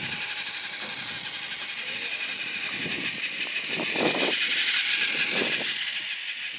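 Battery-powered Plarail toy train running on plastic track, its small electric motor whirring with a light rattle from the wheels and gearbox. It grows louder as the train comes close, peaking about three and a half to four and a half seconds in.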